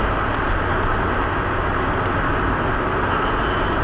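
A car on the move: steady low rumble of engine and road noise.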